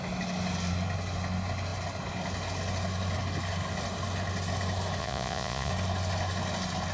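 Rice combine harvester running steadily as it cuts and threshes standing rice, a constant low engine hum with threshing noise spread above it.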